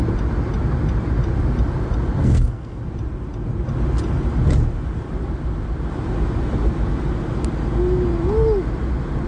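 Road noise inside a moving car at highway speed: a steady low rumble of tyres and engine, with a few louder thumps about two and four seconds in and again near the end.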